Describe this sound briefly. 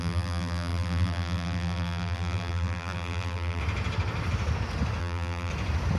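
Steady low road and wind noise inside a moving car.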